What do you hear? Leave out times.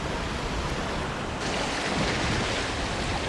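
Sea surf washing and breaking against rocky shore, with wind buffeting the microphone.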